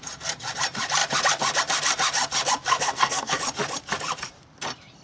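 Hacksaw cutting through PVC pipe with quick back-and-forth rasping strokes, several a second. The sawing stops about four and a half seconds in, followed by a single short knock.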